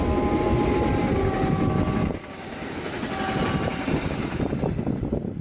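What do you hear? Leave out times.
Passenger train coaches rushing past at speed: a loud, dense rumble of steel wheels on the rails.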